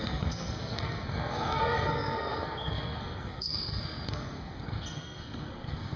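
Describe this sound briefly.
A basketball game in a gym: a ball bouncing on the hardwood floor, with players' voices calling out across the court.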